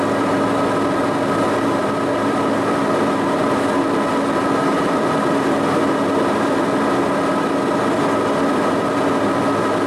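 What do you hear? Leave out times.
Steady cabin noise inside an Embraer E175 jet in flight: the drone of its GE CF34-8E turbofan engines and the rush of air, with a constant hum of several tones.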